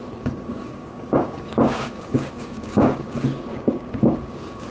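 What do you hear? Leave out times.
Hands kneading a stiff flour dough in a mixing bowl: irregular soft thumps and knocks as the dough is pressed and turned against the bowl, about ten in all. A faint steady tone runs underneath.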